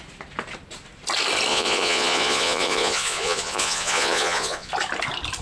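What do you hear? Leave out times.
Soaking water poured off a plastic bowl of tofu cubes, running and splashing down steadily.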